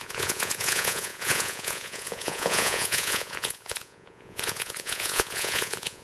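Thin plastic bag holding model-kit parts runners crinkling as it is handled, with many small crackles and a short pause about four seconds in.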